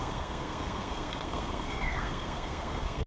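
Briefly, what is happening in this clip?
Outdoor riverside ambience on an action camera.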